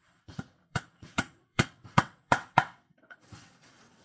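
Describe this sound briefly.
A hammer knocking on a small teak-wood frame.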